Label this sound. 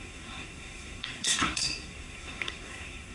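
paintbrush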